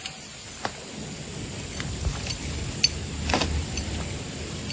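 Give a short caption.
Scattered light ticks and small plops as a topwater frog lure is twitched across swamp water, over a faint low rumble.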